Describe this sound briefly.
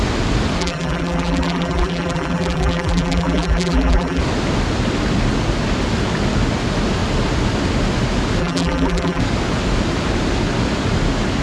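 Small mountain creek rushing steadily over rocks: an even, unbroken hiss of water.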